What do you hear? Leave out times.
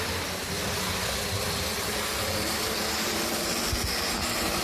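HO-scale model train running on the layout's track.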